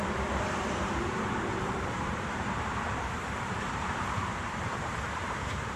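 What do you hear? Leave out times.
Steady rumble of road traffic.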